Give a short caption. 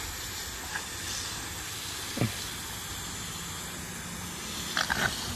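Garden hose spray nozzle hissing steadily.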